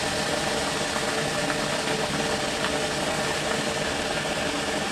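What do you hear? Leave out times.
Water boiling hard in a tin can, heated by a ceramic power resistor submerged in it: a steady rushing bubble with a steady hum underneath.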